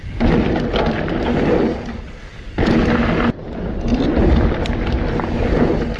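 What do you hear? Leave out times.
Mountain bike ridden fast over a dirt jump trail. Tyres rumble on the hard-packed dirt and air rushes past the camera, broken by several sharp knocks as the bike lands jumps.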